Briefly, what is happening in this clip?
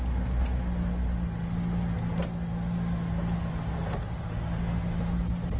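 Engine of a four-wheel-drive vehicle heard from inside the cabin, running steadily at low speed as it crawls over a rutted, stony, unmaintained forest track. A few sharp knocks and rattles come from the bumps.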